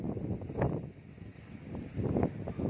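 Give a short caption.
Road traffic crossing a bridge: a steady rumble broken by many irregular thumps.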